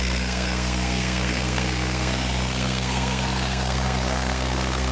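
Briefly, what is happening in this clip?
Farmtrac 60 tractor's diesel engine running steadily at high revs under load, pulling through freshly ploughed soil.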